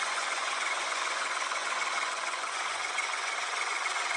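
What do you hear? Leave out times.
A motor running steadily with a dense, rattling buzz that holds the same pitch and level throughout.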